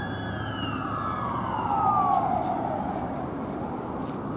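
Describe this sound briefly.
Fire engine siren wailing: it holds a high note.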